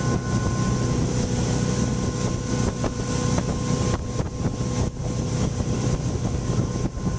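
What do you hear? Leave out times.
Motorboat engine running at a steady towing speed, an unbroken drone with rushing wind buffeting the microphone over it.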